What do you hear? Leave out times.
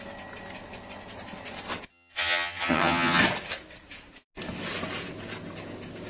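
Kitchen handling sounds: a silicone spatula scraping and tapping against a glass bowl while batter is mixed and poured, giving scattered sharp knocks over a faint steady hum. The sound cuts out briefly a few times.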